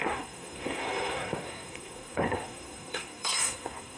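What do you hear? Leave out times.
A ceramic plate and metal utensils being handled on a kitchen counter.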